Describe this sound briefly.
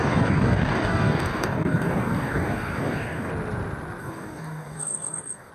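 MotoTec Thor dual-motor electric scooter at speed, with wind buffeting the camera's microphone over the tyre rumble.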